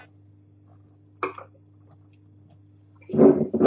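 Wine taster spitting a mouthful of red wine into a spittoon: a loud, wet sound of about a second near the end, in two parts. A short faint mouth sound comes about one and a half seconds in.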